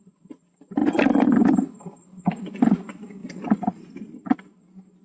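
Mountain bike riding down a rough dirt trail: a burst of rattling about a second in, then several separate sharp knocks as the bike and tyres go over bumps.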